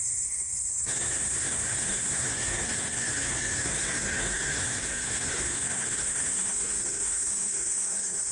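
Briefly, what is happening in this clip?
Shinkansen trains on an elevated viaduct.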